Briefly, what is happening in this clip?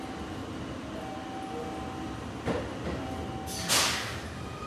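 Train moving at the station platform.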